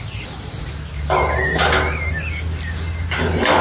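A quiet outdoor background with a steady, high-pitched, cricket-like trill. A brief rustle comes about one and a half seconds in, and a single sharp knock follows near the end.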